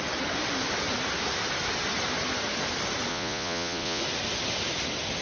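Waterfall rushing steadily: an even, unbroken wash of falling-water noise.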